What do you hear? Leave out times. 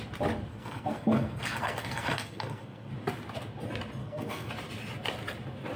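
Irregular light clicks and clinks of steel kitchen utensils being handled, with a spoon against a steel mixing bowl, over a low steady hum.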